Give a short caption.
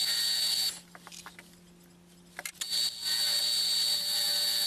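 Lathe running with a steady high whine and hum while a cutting tool turns a wooden earring blank.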